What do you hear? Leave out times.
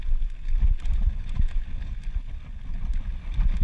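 Mountain bike riding down a rough dirt singletrack, with wind buffeting the microphone and frequent rattles and knocks as the bike goes over bumps and stones.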